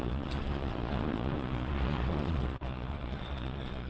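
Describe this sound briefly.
Wind buffeting an action camera's microphone on a mountain bike descending a dry dirt trail, mixed with the tyres rolling over dirt. The noise is loud and steady.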